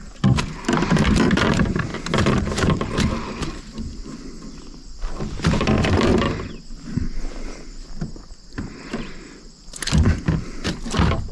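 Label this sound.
fish handling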